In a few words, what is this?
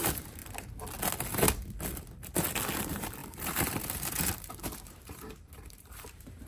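plastic wrap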